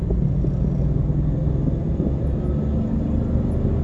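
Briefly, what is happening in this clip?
Car interior driving noise: a steady low rumble of engine and tyres on the road, with the engine note rising a few times as the car speeds up.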